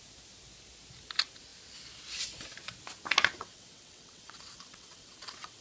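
Small scissors trimming the excess tape off the edge of a paper planner page: a few faint snips and paper rustles, with a short cluster of snips a little past the middle.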